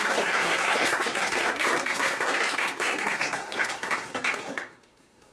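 Small audience applauding with many separate hand claps, thinning out and stopping abruptly about five seconds in.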